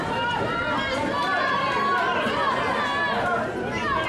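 Boxing spectators shouting and talking at once, many voices overlapping in a large hall.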